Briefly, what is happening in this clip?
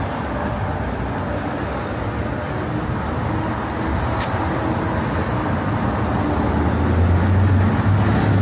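Steady street traffic noise on a busy city boulevard.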